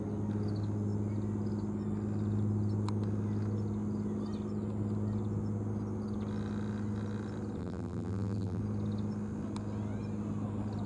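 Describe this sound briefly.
A steady low mechanical hum, like an idling engine, with several even overtones, under faint scattered high ticks.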